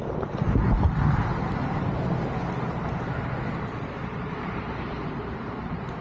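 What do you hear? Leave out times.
Onewheel electric board rolling over a dirt trail.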